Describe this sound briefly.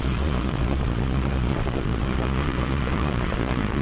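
Wind buffeting the microphone: a steady, loud, low rumble with no break.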